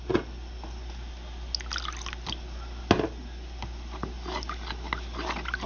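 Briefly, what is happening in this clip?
Metal spoon stirring a cornstarch, water and soy sauce slurry in a plastic bowl: liquid sloshing with frequent irregular clinks and scrapes of the spoon against the bowl and a few louder knocks. A steady low hum runs underneath.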